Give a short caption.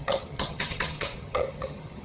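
Metal spoon tapping and scraping against the rim of a small bowl to knock out blended lemongrass paste: a quick run of sharp clinks.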